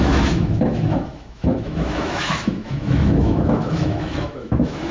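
Repeated scraping strokes, about one a second, each a hiss with a low rumble under it.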